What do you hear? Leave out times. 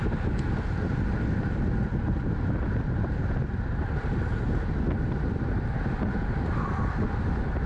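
Steady wind rushing over the microphone of a camera on a racing bicycle at speed, with faint steady tones from the moving bike underneath.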